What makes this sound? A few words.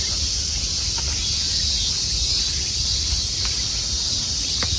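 insects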